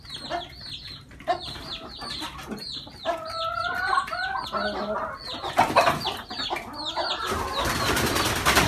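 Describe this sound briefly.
Young chicks peeping rapidly: many short, high, falling peeps.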